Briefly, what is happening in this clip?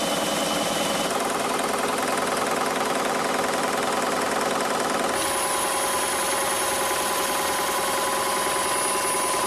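Belt-driven sawmill machinery of a multisaw mill: an electric motor and a large flywheel coming up to speed.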